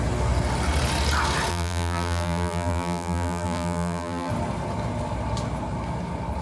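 A motor vehicle's engine running steadily with a low hum that slowly fades, and a brief swell of hiss about one and a half seconds in.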